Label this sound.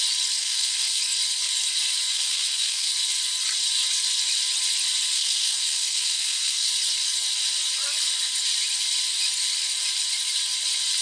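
hiss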